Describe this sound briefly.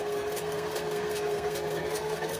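Electric sewing machine stitching a curved seam, run slowly for the curve: a steady motor hum under the rapid, even tick of the needle.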